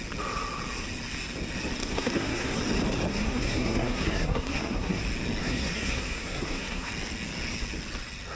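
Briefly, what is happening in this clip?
Mountain bike riding along a dirt trail: a continuous rumble and rattle of tyres and frame, with wind on the microphone.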